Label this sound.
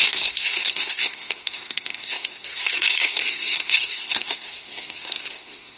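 paper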